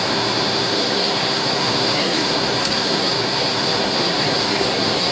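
Steady cabin noise inside a jet airliner on the ground, its engines at idle: an even hiss of rushing air over a constant low hum, with a faint tick about two and a half seconds in.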